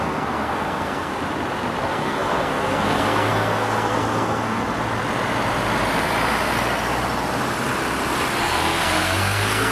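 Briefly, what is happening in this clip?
Cars and a van driving past one after another, the engine and tyre noise swelling as each one goes by.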